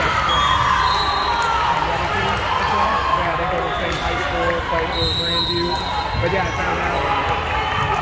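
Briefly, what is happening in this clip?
Volleyballs bouncing and being hit in a busy gym hall, over many players and spectators chattering and calling out.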